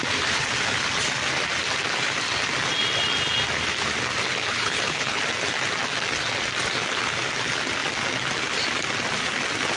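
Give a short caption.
Steady rain falling: a constant hiss with scattered drop ticks.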